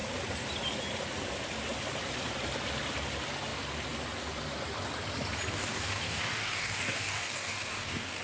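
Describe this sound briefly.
Small rock-garden waterfalls: water spilling in thin cascades over rocks into shallow pools, a steady rush and trickle.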